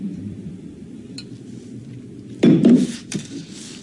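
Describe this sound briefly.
Touchscreen phone keypad clicking as a message is typed: a quick, irregular run of light taps over a low steady hum. Before the taps there are a few dull knocks.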